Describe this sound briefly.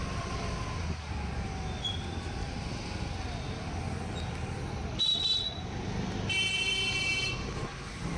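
Busy street traffic running steadily, with vehicle horns honking.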